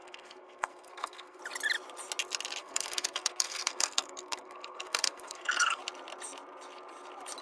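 A wrench clicking and scraping on metal, with hands working in the engine bay, while the old oil pressure sender is being loosened. The run of rapid clicks and scrapes is busiest in the middle.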